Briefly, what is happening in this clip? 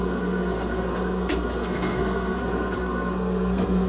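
Sewing machine running steadily while stitching a small reinforcing square back and forth to secure a bag handle, its hum swelling a few times, with several sharp clicks.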